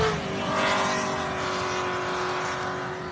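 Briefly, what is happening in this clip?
Supercharged burnout car's engine held at high revs, a steady high note over spinning tyres.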